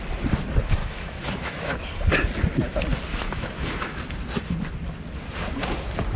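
A neoprene wetsuit being pulled on over the legs: soft rubbing and a few short scrapes and clicks, over a low wind rumble on the microphone.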